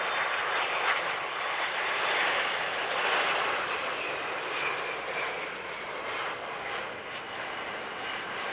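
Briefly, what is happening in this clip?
Airbus A330-300 airliner on landing approach.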